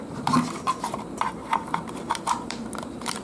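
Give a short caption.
A string of irregular small clicks and rattles from hands handling a plastic power adapter, its wires and metal alligator clips.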